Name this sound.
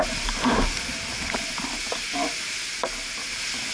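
camera handling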